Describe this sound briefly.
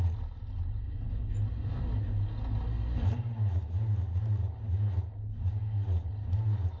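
A 1-litre stock car's engine, heard from inside the stripped cabin, running at low speed with uneven throttle.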